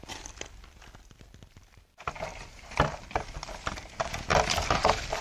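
A hand squishing and mixing wet tandoori masala paste (spices, yogurt, oil and lemon juice) against a steel tray: a quick, irregular run of wet squelches and smacks. It is faint at first, then louder and denser from about two seconds in.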